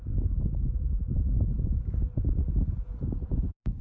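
Wind buffeting the phone's microphone: a loud, gusting low rumble that drops out abruptly for a moment just before the end.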